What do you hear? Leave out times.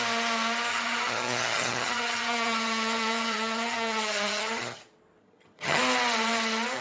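Bosch GSB 120-LI cordless hammer drill driver drilling into a brick wall with a masonry bit, running in four bursts with short pauses between them. During the longer third burst the motor's pitch wavers as the bit bites into the wall.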